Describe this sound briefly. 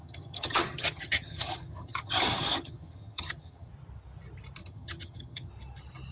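Small metallic clicks and jangles of a saw chain being handled and fitted around a chainsaw bar, with a screwdriver clicking against the bar mount.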